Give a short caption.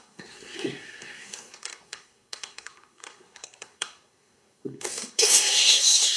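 Quick plastic clicks and rattles from a toy blaster being handled.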